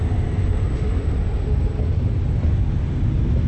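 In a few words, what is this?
train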